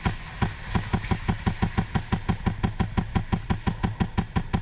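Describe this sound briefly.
Polarstar HPA-powered airsoft rifle firing.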